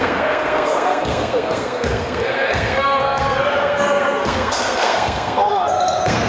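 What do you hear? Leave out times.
Basketball bouncing on a gym floor, with players' voices and footsteps in a large hall.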